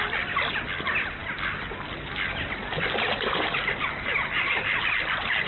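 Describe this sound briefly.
Waterfowl calling outdoors.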